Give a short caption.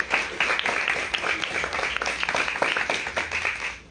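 Audience applauding.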